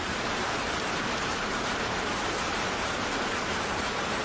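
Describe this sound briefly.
Steady rain falling, an even hiss of rain with a fine patter of drops.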